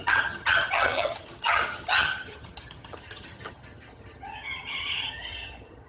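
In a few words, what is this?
pigeon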